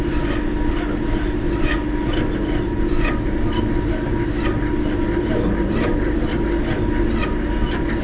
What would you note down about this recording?
wind turbine ... lavalier mics in a parabolic ...